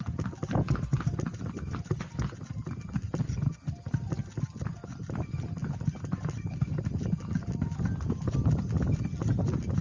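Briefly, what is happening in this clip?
Ridden horse's hooves clopping steadily on a dirt trail.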